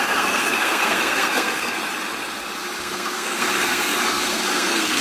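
Electric food chopper motor running at full speed, its blade whirring through a wet spice paste of shallots, garlic, chilies and turmeric. The loudness dips slightly about halfway through, then rises again.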